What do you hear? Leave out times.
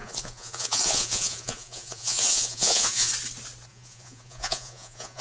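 Plastic shrink-wrap on a hockey card box crinkling and tearing as it is peeled off, with the cardboard box being handled.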